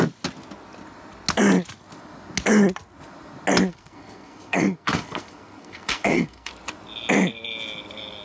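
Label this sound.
knocks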